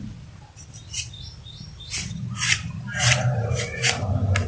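Hand vegetable peeler scraping the skin off a raw potato in short, faint strokes, about two or three a second, starting about two seconds in after a near-silent start.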